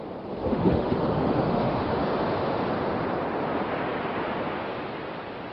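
Wash of small waves on a sandy shore with wind on the microphone: an even rushing noise that comes in after a brief gap, swells about half a second in, then slowly dies away.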